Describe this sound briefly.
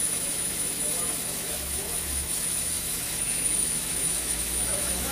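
Hot-air rework station blowing, set to airflow 30, to heat and desolder a USB-C charging connector: a steady airy hiss with a faint, thin high-pitched whine over a low hum.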